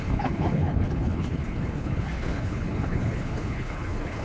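Steady low rumble of a fishing boat's engine under way, with wind buffeting the microphone.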